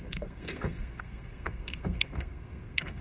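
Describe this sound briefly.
Wooden boat under way: scattered knocks and creaks from the hull and the mast and its rigging, over a low steady rumble.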